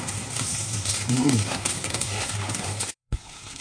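Sliced meat sizzling and crackling on a round yakiniku grill plate, with a short hummed voice about halfway through. The sound cuts out abruptly a little after three seconds, then comes back suddenly.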